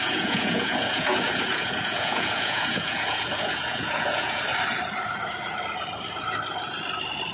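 Swaraj 744 FE tractor engine running steadily while its hydraulics tip a loaded trolley bed, with soil sliding off the raised bed.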